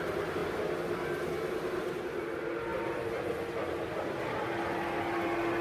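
Lionel O-scale model trains running on three-rail track: a steady rumble of wheels and motors with a constant hum.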